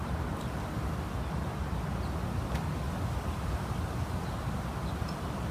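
Outdoor background noise: a steady low rumble with a few faint clicks.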